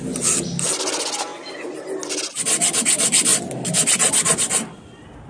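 A carved wooden knife handle's round neck being sanded with a flat wooden strip in quick back-and-forth strokes. The strokes come in two runs with a lull between and stop about a second before the end.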